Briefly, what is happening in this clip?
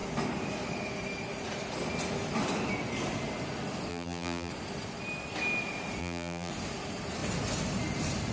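Steady, loud rumbling and rattling of heavy machinery in a concrete pole plant, with scattered metallic clanks throughout.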